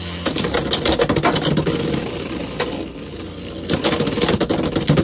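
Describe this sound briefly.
Two Beyblade X spinning tops whirring across a clear plastic stadium floor, with many quick clicks and clacks as they knock against each other and the stadium.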